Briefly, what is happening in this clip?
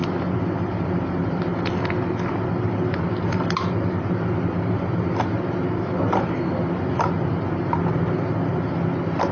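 Soft, sticky flower clay being kneaded and stretched by hand, giving irregular small clicks and pops, about a dozen in all, over a steady low hum.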